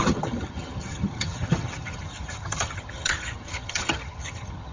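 Handling of a plastic quart bottle of motor oil between pours: soft rustling and three sharp plastic clicks in the second half, the middle one the loudest.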